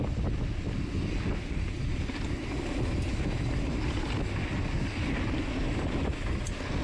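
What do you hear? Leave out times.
Wind buffeting the microphone over the rumble of a mountain bike's tyres rolling fast on a dirt singletrack, with a few light clicks and rattles from the bike.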